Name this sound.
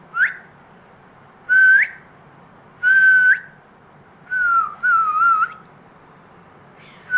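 whistle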